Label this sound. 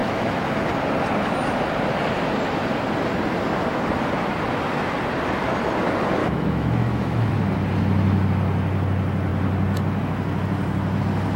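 diesel locomotive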